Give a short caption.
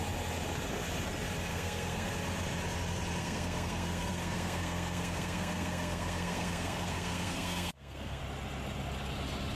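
Engine and road noise heard from inside a moving auto-rickshaw in traffic, a steady loud drone in several clips that cut off abruptly.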